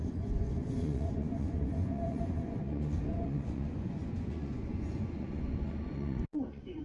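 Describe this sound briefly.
A tram running along the rails.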